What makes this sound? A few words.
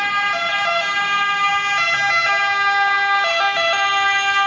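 siren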